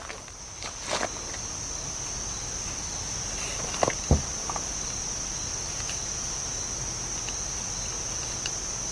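Steady high-pitched chirring of insects such as crickets, with a few short sharp clicks or knocks, the loudest about four seconds in.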